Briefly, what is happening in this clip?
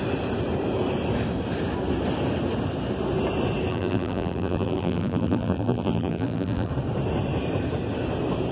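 Freight train of double-stack intermodal container cars rolling past at speed: a steady rumble of steel wheels on the rails.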